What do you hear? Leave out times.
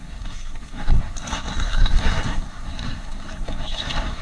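Outdoor noise from a fishing kayak on the water: uneven gusts of wind rumbling on the microphone.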